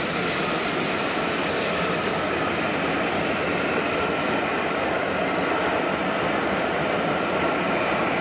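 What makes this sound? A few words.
steam locomotive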